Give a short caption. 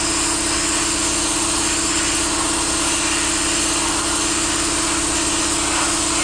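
Pressure-pot sandblaster blasting the steel hood panel of a 1936 Ford truck: a continuous loud hiss of air and grit with a steady low hum underneath.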